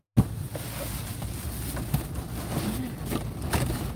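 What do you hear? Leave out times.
Rustling and light knocks of cardboard boxes and plastic bags being rummaged through in a dumpster, over steady outdoor background noise.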